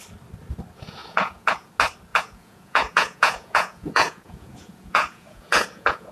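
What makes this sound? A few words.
tapping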